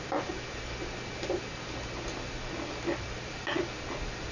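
Small metal alligator clips being handled and snapped onto a component's wire leads: a few sharp clicks, the loudest at the end, over a low steady hum.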